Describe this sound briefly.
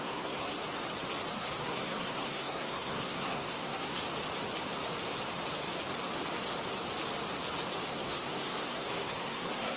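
Steady rain falling: an even hiss that holds level throughout.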